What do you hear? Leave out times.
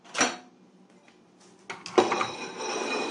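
Dishes clinking and clattering as a plate is fetched.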